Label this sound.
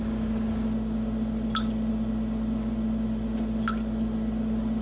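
water drip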